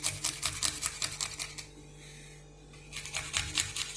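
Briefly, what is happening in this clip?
Fast, even clicking or tapping in three runs with short pauses between them, over a faint steady hum.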